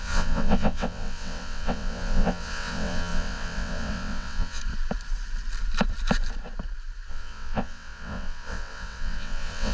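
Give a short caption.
Wind buffeting the microphone with a steady low rumble, with scattered clicks and rustles throughout.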